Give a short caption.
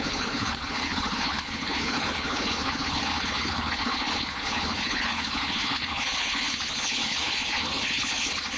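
A homemade table circular saw, belt-driven by a single-cylinder stationary diesel engine, ripping teak lengthwise. The engine runs with a steady beat under the blade's cutting noise, which grows and eases as the planks are fed through.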